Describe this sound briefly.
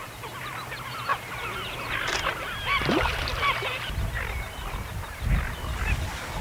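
A dense chorus of many waterbirds calling at once, short overlapping calls.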